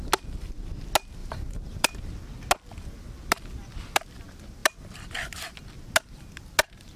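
Cleaver chopping through pork ribs on a wooden chopping board: about ten sharp blows, roughly one every three-quarters of a second, with a short pause past the middle.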